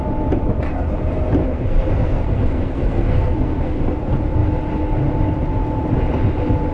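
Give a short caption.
Running sound of a JR 211 series electric train heard from inside the car: a steady rumble of wheels on rail with clickety-clack at the rail joints.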